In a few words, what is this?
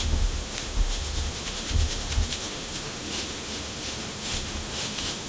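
comb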